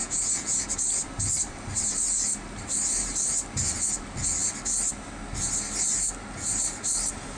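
Felt-tip marker writing on a board: a quick series of short, high, scratchy strokes with brief pauses between words.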